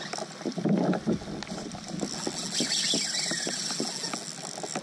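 Water lapping against a fishing kayak with light, irregular knocks and ticks from the boat and tackle while a hooked fish is being fought on rod and reel. A short louder rush of noise comes about half a second in.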